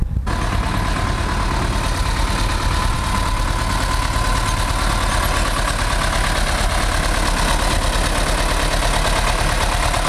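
Small Centauro farm tractor's engine running as it drives slowly past close by, a steady mechanical clatter with a thin steady whine over it. It cuts in suddenly about half a second in, after a brief low wind rumble.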